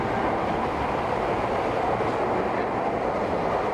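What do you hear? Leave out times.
Running noise inside a Toei 10-300 series subway car: a steady rumble of wheels on rail, heard from inside the car underground.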